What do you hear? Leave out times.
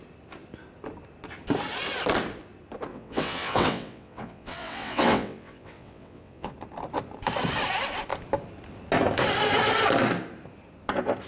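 Cordless power driver running in short bursts, more than a dozen in a row with brief pauses, each with a thin high motor whine, as it tightens the bolts of the car's underbody panel one after another.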